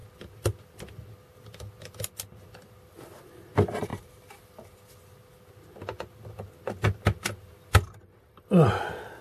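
Irregular plastic clicks and knocks as a desoldering gun's spring-loaded parts are fitted and its plastic housing halves pressed together by hand. A louder, longer sound with a falling pitch comes about eight and a half seconds in.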